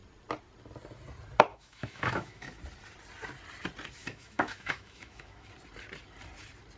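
Sheet of patterned scrapbook paper being folded and creased by hand along a scored line on a scoring board: a series of short paper rustles and sharp taps, the loudest about a second in.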